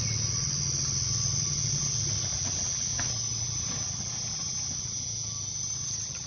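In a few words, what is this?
insects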